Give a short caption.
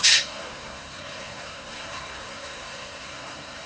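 Parts of an old CRT television being handled at the picture tube's neck.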